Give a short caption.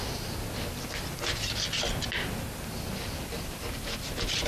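Chef's knife cutting a rack of lamb into chops on a cutting board: faint, scattered clicks and taps of the blade and the meat being handled.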